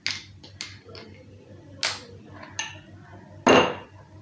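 Handling of a plastic soft-drink bottle and a glass of ice cubes: a few light clicks and taps, then one loud glass clink with a short ring about three and a half seconds in.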